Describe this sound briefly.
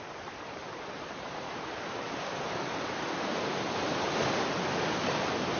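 Sea waves washing onto the shore.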